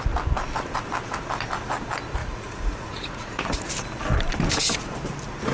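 Pet rabbit chewing carrot tops: quick, even crunching at about five or six bites a second, with a louder rustle about four and a half seconds in.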